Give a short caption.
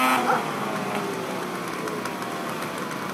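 Snowmobile engines on an ice drag strip. A sled's engine drone falls in pitch as it fades off down the track.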